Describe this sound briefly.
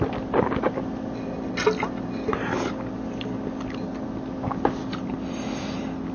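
A person tasting red wine in the mouth.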